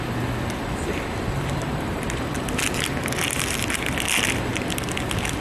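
Foil blind-box packet crinkling and crackling as it is torn open by hand, loudest from about three seconds in to about four and a half, over a steady background rush.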